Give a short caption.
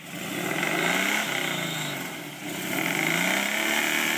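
Jeep CJ7's 258 cubic-inch (4.2 L) straight-six engine revving hard through a mud bog, its pitch rising and falling again and again. It grows louder as the Jeep nears, dips briefly.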